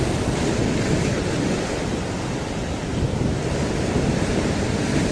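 Sea waves breaking and washing over a rocky shore, a steady surging rush, with wind buffeting the microphone.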